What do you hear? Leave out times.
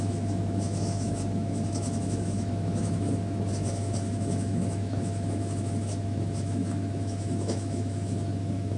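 Soft pastel stick scraping and rubbing in short, repeated strokes on sanded pastel card, faint, over a low steady hum.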